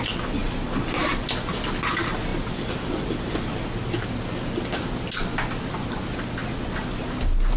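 Scattered light clicks and clinks of a fork in a bowl of salad, with eating sounds, over a faint steady low hum; a dull thump comes near the end.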